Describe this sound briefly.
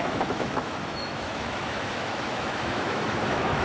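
Melbourne W-class tram running along street rails.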